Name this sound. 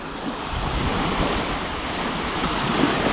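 lake waves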